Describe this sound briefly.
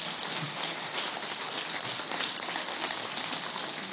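A congregation applauding: steady clapping from many hands.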